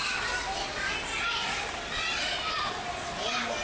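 Children's voices calling out as they play, high-pitched and continuing throughout.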